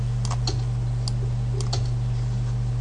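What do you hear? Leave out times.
Computer keyboard keys and mouse clicks: irregular single taps and short clusters of taps, over a steady low hum.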